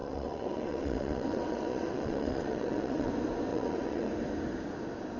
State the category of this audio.
Soundscapes > Urban